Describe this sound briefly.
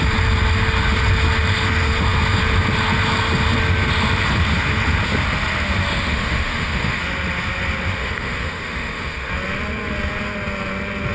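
A-Stock hydroplane's two-stroke racing outboard running flat out, heard onboard with wind and water rush. The engine holds a steady high pitch.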